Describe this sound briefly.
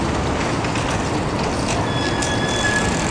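Outdoor city ambience: a steady wash of traffic and street noise.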